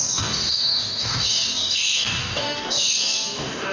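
A basketball bouncing several times on a hardwood gym floor as a player dribbles, with players' voices in the background.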